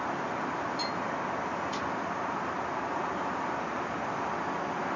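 Steady cabin noise of an Airbus A380 airliner in cruise flight: the even rush of engines and airflow heard inside the cabin. Two brief clicks come about a half and one and a half seconds in.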